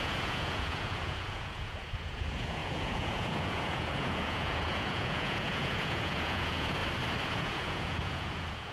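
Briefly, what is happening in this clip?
Waves breaking and washing up the beach.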